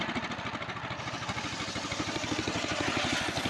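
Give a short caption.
Homemade table-mounted circular saw ripping a plank of old trembesi (rain tree) wood, its drive engine running steadily under the rasp of the blade in the timber. The bright cutting hiss eases off briefly a few times as the board is fed.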